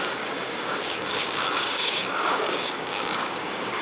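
Fishing reel rasping in four short bursts, starting about a second in and loudest in the middle, while a hooked black bass is played on the line.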